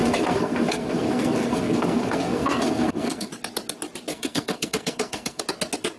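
Screwdriver turning a small screw into a plastic prop pistol, with a few scattered clicks and scrapes over a steady hum. About three seconds in, a fast even run of sharp clicks starts, about nine a second, and stops shortly before the end.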